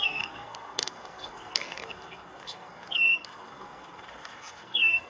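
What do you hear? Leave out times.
Small aviary finches and canaries chirping.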